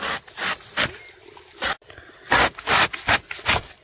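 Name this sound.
scraping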